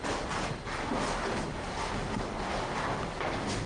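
Fabric rustling with soft scuffs and a few light knocks as a person slides down a wall and rolls onto a tiled floor in a controlled fall.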